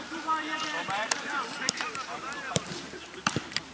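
Players shouting and calling on a football pitch, with several sharp thuds of a football being kicked; the loudest kicks come in the second half.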